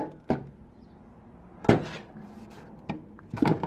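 Sheet-steel magnetic tray clacking against a steel tool cart as it is handled and set in place: a knock about half a second in, a louder clack near two seconds, and a quick cluster of knocks near the end.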